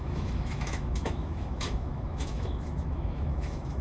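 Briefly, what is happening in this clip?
Steady low outdoor rumble with scattered short clicks and rustles from a rubber balloon and a cardboard glider being handled.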